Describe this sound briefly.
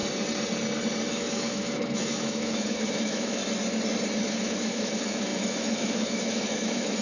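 A metal spoon scraping and tapping against a plastic powder cup while coating powder is stirred, a run of short scrapes.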